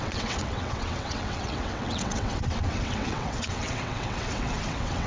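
Red salad greens being picked by hand: a few crisp snaps as leaf stems are broken off, with leaf rustling in between.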